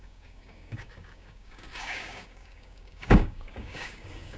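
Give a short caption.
Knocks and thumps of someone moving about a small wooden boat cabin.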